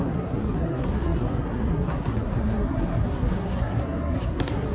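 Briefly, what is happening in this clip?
Tennis rackets striking the ball during a doubles rally, a few sharp pops spread apart, over a steady low rumble.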